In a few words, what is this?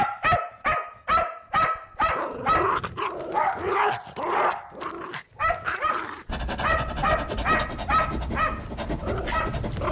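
dog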